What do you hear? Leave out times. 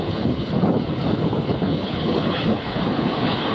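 Boeing 737-800 jet engines running at low taxi power, under heavy, gusting wind buffeting the microphone.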